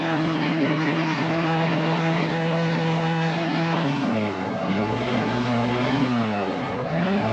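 Alligator airboat's engine and propeller running at a steady pitch for about four seconds, then easing off and opening up again twice, the pitch falling and rising with the throttle.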